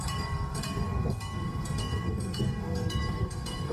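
Japanese level-crossing warning bell ringing in a steady repeating rhythm, about two rings a second. Under it is the low rumble of a Kumamoto Electric Railway 03 series two-car electric train approaching the crossing.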